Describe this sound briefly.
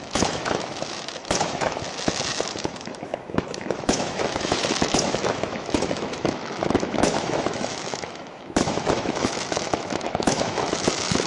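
Many fireworks going off together.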